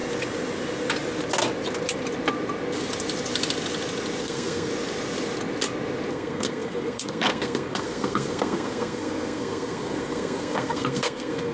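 Scattered sharp clicks, knocks and rattles from glass terrarium doors and a hand pump spray bottle being handled while the frog enclosures are misted, over a steady hum.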